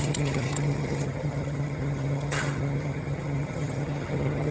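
Steady low hum of supermarket machinery, with two brief clicks, one near the start and one about halfway through.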